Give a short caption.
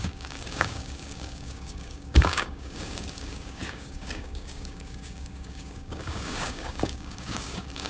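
Gloved hands squeezing and crushing handfuls of dyed gym chalk powder in a plastic tub: a continuous soft crunching and crumbling.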